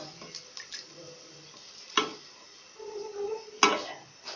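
Silicone spatula stirring and scraping masala being fried in oil in a metal pot, with small scrapes and clicks and two sharp knocks of the spatula against the pot, the louder one about three and a half seconds in.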